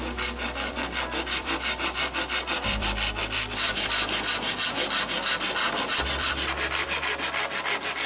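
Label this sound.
saw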